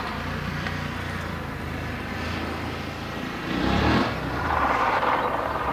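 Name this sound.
motorcycle engine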